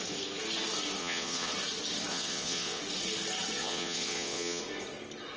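Kitchen tap running into a sink as chocolate frosting is rinsed off hands; the water is shut off a little before the end.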